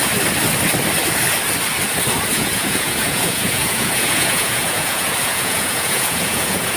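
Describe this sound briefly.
Steady, loud rush of water churned up by a car driving through a flooded road, its wake spraying and sloshing along the side of the car.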